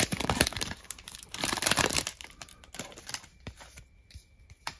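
Plastic wrapper of a trading-card pack being torn open and crinkled for about two seconds, followed by a few faint clicks and rustles as the cards are handled.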